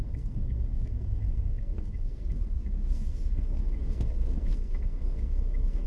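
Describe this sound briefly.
Steady low road and engine rumble inside the cab of a 2018 Mitsubishi Triton HDX pickup on the move.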